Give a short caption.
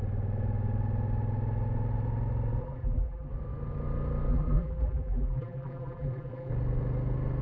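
2018 Moto Guzzi V9 Roamer's air-cooled 853 cc transverse V-twin, heard from the saddle while riding.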